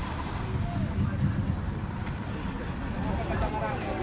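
Wind buffeting the microphone in a steady, uneven rumble, with faint voices of people nearby.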